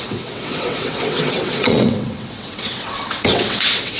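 New tool post nut being spun down the threaded stud of a Phase II quick-change tool post and tightened with its lever handle: light metal scraping and clicks, with a sharp metallic knock about two seconds in and two more near the end.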